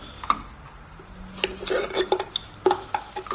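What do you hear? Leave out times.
Light, scattered metal clicks and ticks from an adjustable wrench on the lathe's change-gear quadrant nut and from the steel change gears being turned by hand.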